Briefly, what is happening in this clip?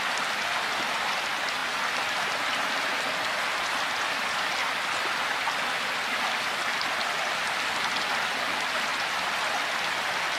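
Steady rain: an even hiss of many falling drops, with single drops ticking out of it here and there.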